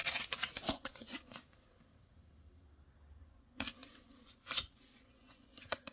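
Topps Widevision trading cards being handled and shuffled through a stack: light rustles and snaps of card stock, the sharpest click just under a second in and two more near four and five seconds.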